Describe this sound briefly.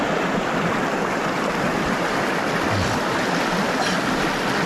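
Shallow river water rushing steadily over a muddy bed.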